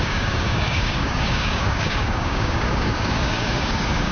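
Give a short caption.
Flexible-shaft rotary tool with a sanding drum grinding a cork decoy body, the grit scratching louder in short passes, over a loud steady rushing noise.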